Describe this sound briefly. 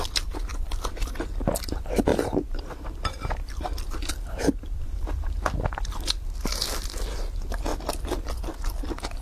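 Close-miked eating: crisp crunching bites and chewing of a fried beef pie, with sips of soup drunk from a glass bowl, in irregular sharp crackles.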